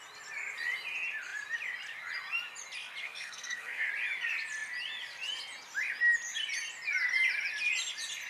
tondatei.de: nonnenhorn, morgenstimmung, vögel